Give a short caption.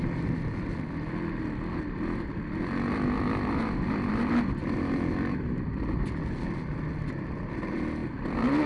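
Vehicle engine heard from an onboard camera, running hard and revving up and down repeatedly over rough dirt ground, with several sharp knocks along the way.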